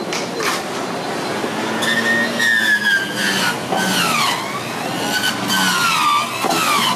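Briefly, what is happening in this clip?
An electric centrifugal juicer motor whines as pieces of white bitter melon are pushed into its chute. Its pitch swoops down under each load and climbs back up, over and over.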